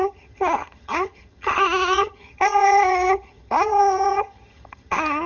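Infant crying in bouts: several short cries, then three longer wails with quick breaths between, and another short cry near the end.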